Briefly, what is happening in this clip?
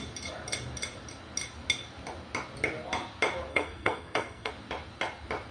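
Fingertips and nails tapping on a partly filled glass bottle of Smirnoff Ice.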